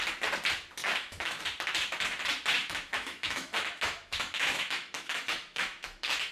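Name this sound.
bubble wrap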